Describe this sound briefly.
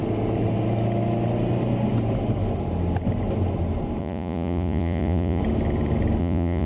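Opel Speedster's naturally aspirated 2.2-litre four-cylinder, heard from inside the cabin under hard driving.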